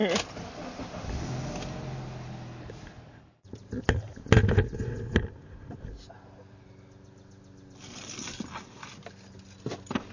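Handling noise from a camera being gripped and adjusted inside a car: a cluster of sharp knocks and rubbing, then a low steady hum and a brief rattle near the end.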